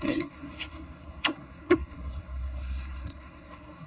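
Two sharp clicks about half a second apart, around one and a half seconds in, from a metal hive tool knocking against the wooden hive, followed by a low rumble.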